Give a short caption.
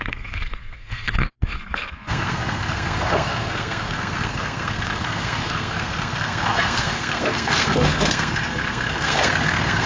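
A 4WD vehicle's engine running under load on a rocky hill climb.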